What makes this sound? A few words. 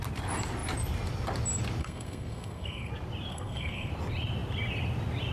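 footsteps, birds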